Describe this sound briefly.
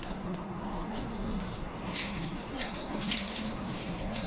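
Light crackling and pattering of seasoning crumbled by hand onto raw meat, with many small scattered ticks, over a steady low hum.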